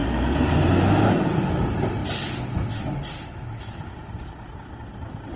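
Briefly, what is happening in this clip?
Ten-wheel dump truck's diesel engine running while the raised bed tips out a load of soil.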